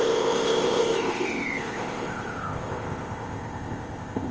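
Hoover WindTunnel 2 Whole House Elite upright vacuum running with a steady whine, then switched off about a second in, its motor winding down with a falling pitch and fading away. It is drawing hardly any air through its hose, which the owner puts down to a clog or clogs.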